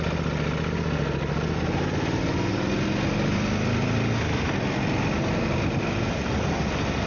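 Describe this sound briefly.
Motorcycle engine running as the bike rides along, under a steady rush of wind and road noise.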